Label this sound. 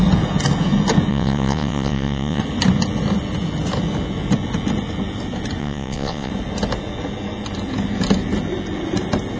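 model train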